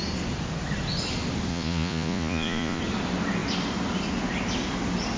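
Small birds chirping: short high chirps, a couple a second, over a steady low background hum.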